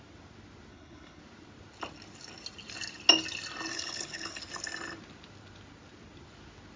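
Crude benzene distillate poured from a glass vessel onto calcium chloride granules in a glass Erlenmeyer flask: a trickle and splash of liquid for about three seconds, starting about two seconds in, with a sharp ringing clink early in the pour.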